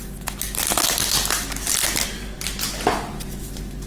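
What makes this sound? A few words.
booster pack wrapper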